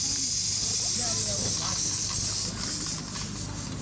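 Steady high hiss that eases off near the end, with faint voices talking in the background.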